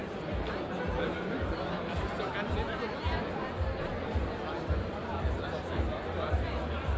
cologne, gloria, audience before concert
inside the club hall - audience before a concert
soundmap nrw - social ambiences and topographic foeld recordings
gloria, apostelnstraße, 15 August